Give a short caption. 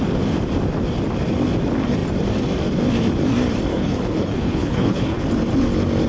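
Dirt bike engine running while the bike rides along a dirt trail, heard from on the bike; its pitch rises and falls with the throttle over a steady low rumble of wind and ground noise.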